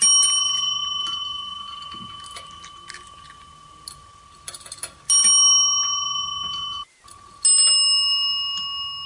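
Chrome service bells on a table struck three times by cats' paws, each strike leaving a bright ring that fades slowly. The second ring is cut off suddenly before the third strike.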